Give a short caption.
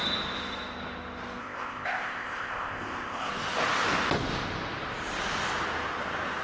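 Ice hockey play on an indoor rink.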